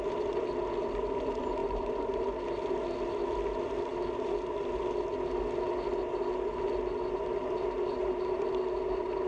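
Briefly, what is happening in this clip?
Bicycle rolling steadily on asphalt, heard from a handlebar-mounted camera: a continuous whir and road rumble with wind buffeting the microphone.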